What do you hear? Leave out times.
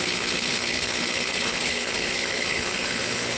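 18-watt electromagnetic diaphragm air pump, fitted with a home-made pond-liner diaphragm, running with a steady hum.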